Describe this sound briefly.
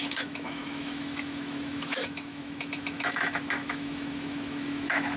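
Irregular metallic clinks and clicks of tools being handled around a small CNC milling machine, over a steady hum.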